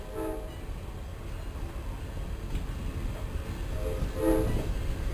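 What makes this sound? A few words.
train horn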